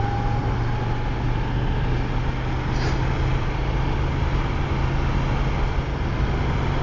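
Moto Guzzi V7 850's air-cooled transverse V-twin running steadily at cruising speed, under a constant rush of wind and road noise.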